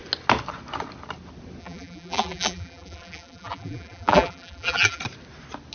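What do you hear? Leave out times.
Irregular clicks, knocks and short scrapes of makeup containers being handled and set down.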